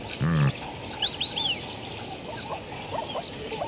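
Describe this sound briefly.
Savanna nature ambience: a steady high insect drone with many small bird chirps over it. A few short, low animal-like sounds stand out.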